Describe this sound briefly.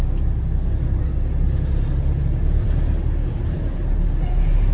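Steady low rumble of a car's engine and tyres heard from inside the cabin while driving.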